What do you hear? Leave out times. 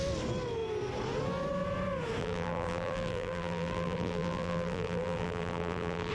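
Brushless motors and propellers of an X-class racing drone on a Cannonball frame, heard from its onboard camera: a loud whine whose pitch keeps rising and falling with the throttle in fast low flight, over a rush of air noise.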